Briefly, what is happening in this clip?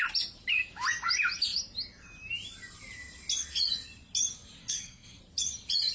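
White-rumped shama calling.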